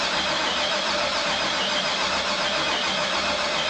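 A 6.2-litre GM LS V8 being cranked over on its starter without firing, its injectors and coil packs unplugged, to build oil pressure. It is a steady, loud cranking with a rapid low pulsing. The oil pressure is not coming up.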